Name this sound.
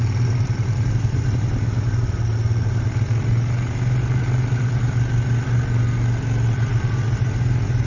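vehicle engine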